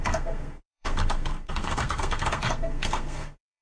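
Computer keyboard typing: a quick run of key clicks as a command is typed, cut off abruptly by short dead-silent gaps.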